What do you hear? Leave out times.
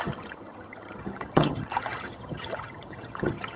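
Small waves lapping against a moored boat's hull in soft, irregular knocks, with a few sharp clicks.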